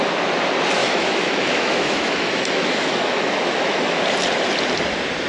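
Steady rushing of river water, an even hiss with a few faint ticks over it.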